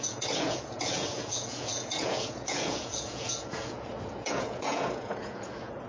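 A metal spatula stirs and scrapes roasting coriander seeds around a metal kadhai, with a rustling scrape about every half second. Two louder strokes come about four and four and a half seconds in, and then the stirring stops. The seeds are roasted to a reddish brown.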